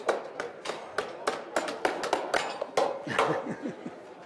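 Hammers driving nails through galvanized metal joist hangers into timber: quick, irregular blows, about four a second, thinning out near the end.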